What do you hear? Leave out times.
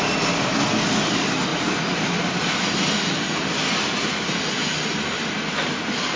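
Freight train passing close by.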